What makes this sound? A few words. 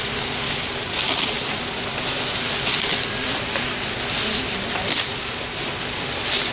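rustling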